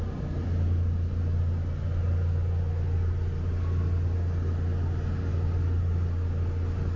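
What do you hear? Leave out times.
Motor boat underway at speed: its inboard engine drones steadily, with a slight waver in loudness.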